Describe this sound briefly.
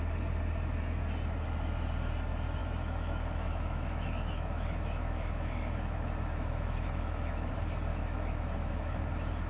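Tractor engine running steadily while pulling a disk harrow through a field, a constant low drone with no change in speed.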